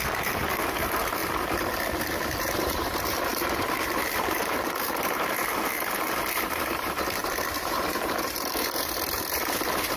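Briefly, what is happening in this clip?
Toy RC car running, its electric motor and gears driving it along with a steady mechanical rattle.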